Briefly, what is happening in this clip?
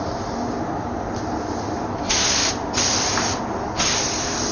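Gravity-feed automotive paint spray gun spraying a coat of paint onto a car fender.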